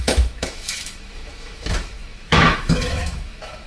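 A few sharp knocks and clinks from a can and a glass dish of olives being handled on a wooden cutting board. The loudest knock comes about two and a half seconds in.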